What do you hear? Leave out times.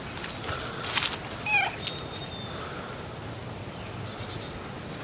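Footsteps crunching and rustling through dry fallen leaves in scattered bursts, with a few short, high bird calls and chirps, some sliding in pitch, in the background.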